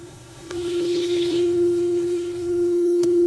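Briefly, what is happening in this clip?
Frosted quartz crystal singing bowl sung by rubbing a mallet around its rim.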